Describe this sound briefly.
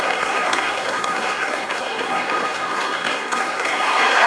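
Audience applauding.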